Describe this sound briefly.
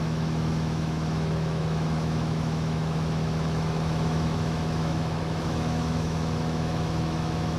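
Single propeller engine of a light aircraft droning steadily in flight, heard inside the cabin: a loud, even low hum that holds the same pitch throughout.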